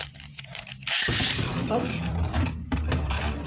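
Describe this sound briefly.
Beyblade spinning tops battling in a plastic stadium.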